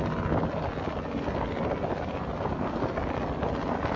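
Wind buffeting the microphone over a low, steady engine rumble with a faint hum.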